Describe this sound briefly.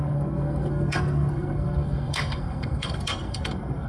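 Hand-tool work: a socket ratchet clicking in short quick runs, among scattered sharp clinks and knocks of tools and parts.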